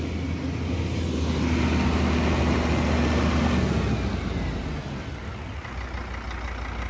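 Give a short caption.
Scania P230 truck's diesel engine revved up and down a few times.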